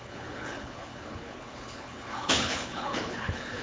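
Handling noise at low level: a short scrape-like rustle about two and a half seconds in, followed by a few faint knocks, as powder-coated parts on packing foam are touched and moved.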